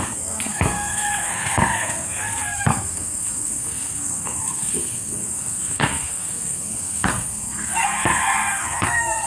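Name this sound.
basketball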